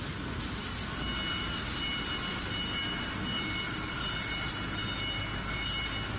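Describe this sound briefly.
Vertical glass washing machine running, its brush rollers and drive giving a steady mechanical noise with two high steady whining tones.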